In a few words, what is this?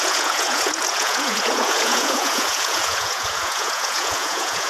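river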